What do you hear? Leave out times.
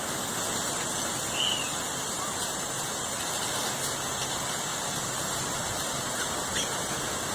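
Steady even outdoor background hiss.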